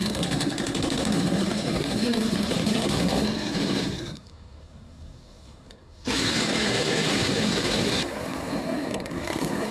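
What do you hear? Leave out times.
Milwaukee Hackzall cordless reciprocating saw cutting through a steel PTO driveshaft tube, running with a fast buzzing rhythm.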